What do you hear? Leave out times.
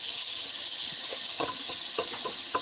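Chopped onion, green pepper, leek and celery sizzling in oil in an aluminium saucepan with a steady hiss, stirred with a wooden spoon that scrapes and knocks against the pan now and then.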